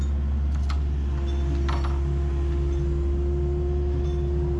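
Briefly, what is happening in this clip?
Excavator's diesel engine running steadily under load, with a whine from the hydraulics that shifts in pitch as the arm and bucket work, and a few short knocks.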